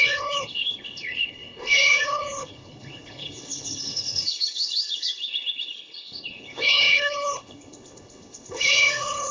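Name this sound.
cat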